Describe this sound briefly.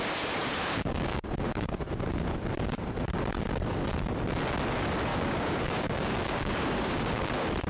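Steady, loud rushing hiss with no distinct tones, like wind blowing across the microphone, masking anything else.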